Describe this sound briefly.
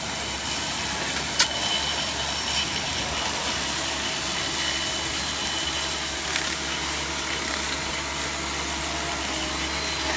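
Multihog tool carrier's engine running steadily while it drives the Mulag cable-barrier mower's flail head and post trimmer: a continuous machine hum with a constant whine over a low rumble.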